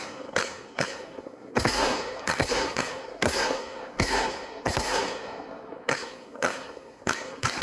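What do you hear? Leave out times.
Brothers Pyrotechnics 'Inside Job' 49-shot 500-gram firework cake firing.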